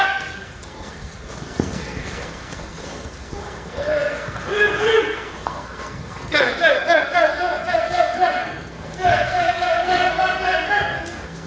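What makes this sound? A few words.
man's voice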